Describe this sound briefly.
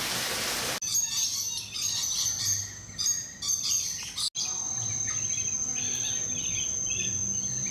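Many birds chirping and calling at once in an aviary.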